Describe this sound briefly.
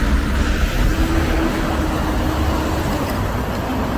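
City street traffic heard from a moving bicycle, with heavy wind rumble on the microphone. A steady droning hum runs underneath.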